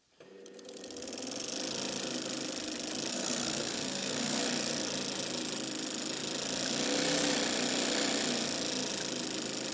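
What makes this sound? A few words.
sewing machine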